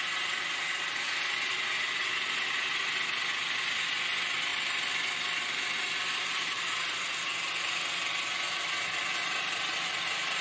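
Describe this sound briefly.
Electric drill motor running steadily in a homemade benchtop drill press while it drills into wood.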